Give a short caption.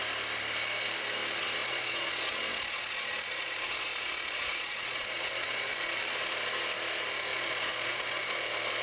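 Reciprocating saw running without a break, its Diablo carbide-tooth blade grinding through a hardened steel file: a loud, steady, harsh metal-on-metal rasp over the motor's constant hum.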